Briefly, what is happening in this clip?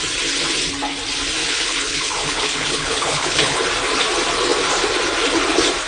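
Water splashing and sloshing in a basin during hand washing of shoes, with scattered knocks.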